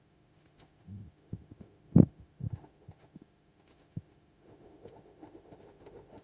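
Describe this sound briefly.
Popcorn kernels popping inside a lidded pot on the stove: scattered, irregular sharp pops.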